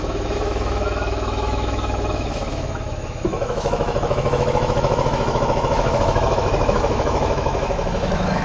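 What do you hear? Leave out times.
Elephant calls.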